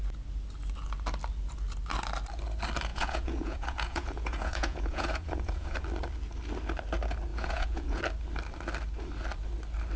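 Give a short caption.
Close-miked chewing of a dry chunk of clay spread with cream paste: a dense run of crisp crunches, one after another.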